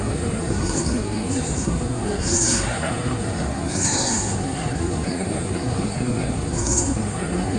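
Rimatara lorikeets (Kuhl's lorikeets) giving about five short, high-pitched calls over a steady background hiss and a thin, steady high whine.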